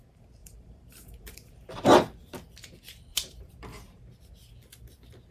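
A small clear plastic parts bag crinkling as it is handled and opened, with one louder tearing rustle about two seconds in and a few sharp clicks.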